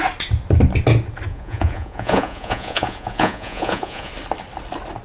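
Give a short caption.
Hands handling trading-card boxes close to the microphone: rustling and scraping of cardboard and wrapping, with a few sharp knocks as boxes are moved and set down.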